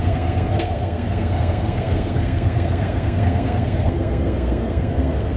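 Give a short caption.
Steady roar of a high-pressure gas wok burner and kitchen extractor, with hot oil sizzling as battered fish deep-fries in the wok.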